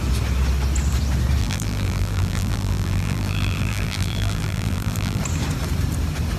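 A dog nosing, sniffing and mouthing at a closed fist holding treats: faint scattered clicks and snuffles over a low steady outdoor rumble, with one sharper click near the end.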